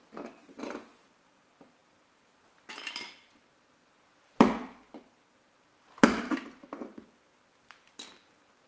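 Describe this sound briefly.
Sneaker soles stomping and grinding on a small plastic-and-metal toy truck lying on a board: irregular sharp thuds and cracks of breaking plastic.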